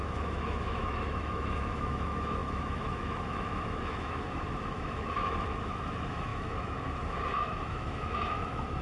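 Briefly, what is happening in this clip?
Harbour tugboat's diesel engines running steadily, a high whine with overtones over a low drone.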